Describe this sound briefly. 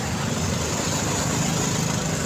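Street traffic: motor scooters and a light truck passing close by.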